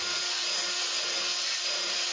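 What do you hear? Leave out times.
Cordless drill running at a steady speed with a small Dremel-style bit spinning inside a rusty leaf-spring eye, grinding the rust out: an even motor whine over a scratchy grinding noise.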